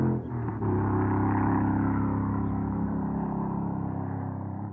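Motor vehicle engine running at a steady speed, with a brief break about half a second in, then dropping away near the end.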